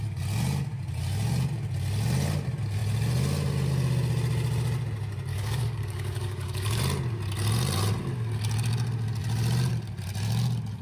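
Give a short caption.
Mud truck engine revving in repeated short bursts.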